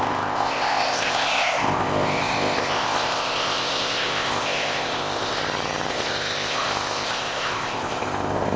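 Pickup truck engine held at high revs with its wheels spinning while the stuck Dodge pickup is towed out on a rope. The engine note drops sharply and climbs back about two seconds in, then holds steady.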